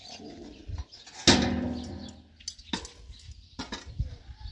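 Metal tongs clicking against a charcoal grill as roasting corn is turned on the coals: one sudden loud knock that rings briefly about one and a half seconds in, then several sharp separate clicks.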